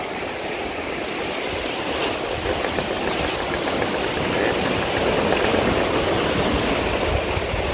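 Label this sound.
sea waves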